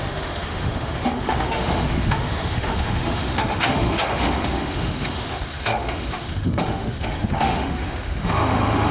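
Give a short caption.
Old Fiat 480 tractor engine running steadily while driving a wheat thresher: a dense mechanical din with scattered short knocks.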